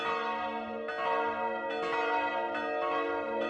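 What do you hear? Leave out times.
Swinging bronze church bells ringing together in a full peal, close up in the bell chamber.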